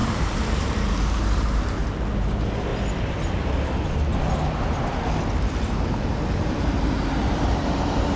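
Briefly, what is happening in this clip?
City street traffic: cars driving past over a steady low rumble.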